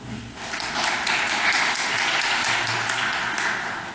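Audience applauding: a round of many separate hand claps that starts about half a second in and fades away near the end.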